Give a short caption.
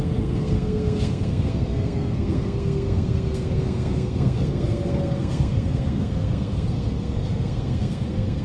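Alstom Movia R151 metro train running between stations, heard from inside the carriage: a steady rumble from the running gear with a faint whine that slowly drifts lower in pitch.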